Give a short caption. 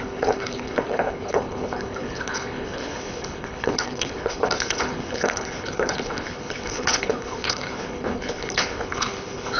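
Domestic cat gnawing and crunching raw meat on the bone, with sharp crunching clicks coming irregularly.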